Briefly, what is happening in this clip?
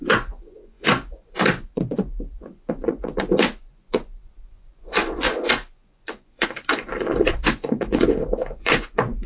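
Small magnetic metal balls clicking and snapping against each other, with short rattles as they are pushed into flat grids on a table.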